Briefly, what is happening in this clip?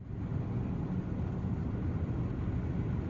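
Road and wind noise inside a moving car.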